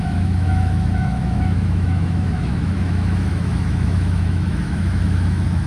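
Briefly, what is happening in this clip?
KiHa 47 railcar's original DMF15HSA horizontal six-cylinder diesel engine, heard from inside the car.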